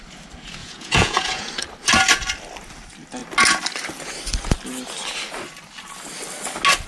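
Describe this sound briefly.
Steel spade digging into dry, stony soil.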